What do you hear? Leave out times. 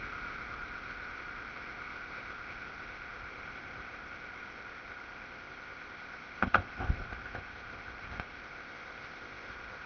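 Steady rushing of shallow river water flowing over rocks.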